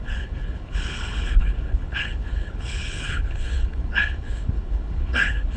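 Hard, laboured breathing close to the microphone from someone hauling up a climbing rope: a series of short, sharp breaths with two longer gasping ones.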